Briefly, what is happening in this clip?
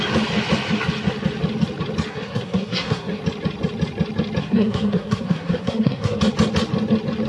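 Stationary engine running steadily with a fast, even chugging, driving the water flow for tubewell drilling.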